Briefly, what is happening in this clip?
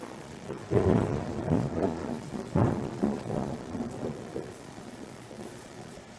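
Thunderstorm.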